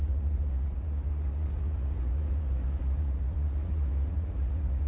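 Steady low drone of a Scania S500 truck's engine heard inside the cab while cruising on a motorway, with road and tyre noise over it. The low note shifts slightly about a second in.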